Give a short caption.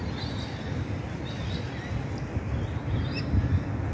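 Wild birds calling with scattered faint chirps and short whistles, over a steady low rumble.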